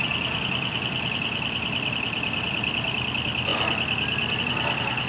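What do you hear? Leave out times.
Large diesel truck engine idling steadily, a constant low rumble with a steady high-pitched whine over it.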